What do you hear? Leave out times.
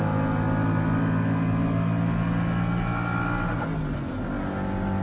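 Koenigsegg Agera's twin-turbo V8 heard from inside the cabin, accelerating hard through the gears.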